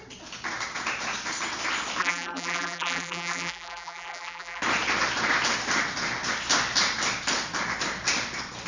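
Audience applauding, with a dense patter of many hands clapping. It dips briefly about three and a half seconds in, comes back louder with sharp individual claps, and thins out near the end.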